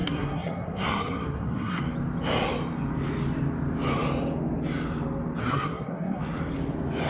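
A rock climber breathing hard while climbing a strenuous route: short, forceful breaths come about once a second.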